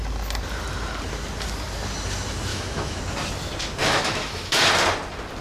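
An interior door being opened: a short rushing scrape about five seconds in, after a softer stir just before it.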